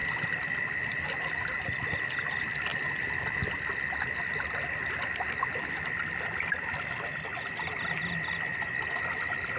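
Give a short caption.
Water trickling in a muddy field ditch under a steady, high-pitched drone of night insects.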